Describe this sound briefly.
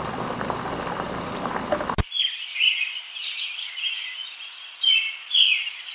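Water at a rolling boil in an aluminium coffee pot over a denatured-alcohol stove, a steady seething noise with a low hum.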